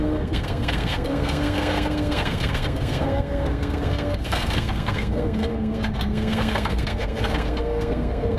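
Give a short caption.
BMW 325 Group H rally car's engine heard from inside the cabin, revving up through the gears and dropping back again and again, over the rumble and crunch of tyres and stones on gravel.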